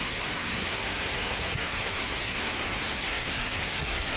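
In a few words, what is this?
noise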